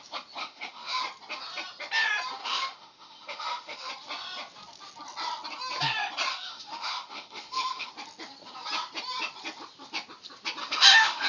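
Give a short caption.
Chickens clucking, a steady stream of short calls one after another.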